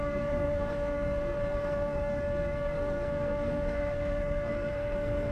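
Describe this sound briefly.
Honda Hornet's inline-four engine through a straight-pipe exhaust with no muffler, under way.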